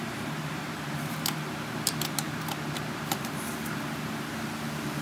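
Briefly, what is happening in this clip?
A steady mechanical hum, with a few light metallic clicks of hand tools and engine parts being handled.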